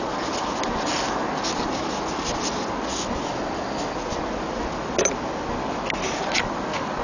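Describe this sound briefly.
Fingers handling and rubbing a piece of denim, a soft scratchy rustling over a steady background hiss.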